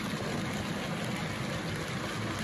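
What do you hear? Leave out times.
HO scale model freight train running on the layout track: the Athearn blue box Dash 9 locomotives' motors and the cars' wheels on the rails make a steady running noise.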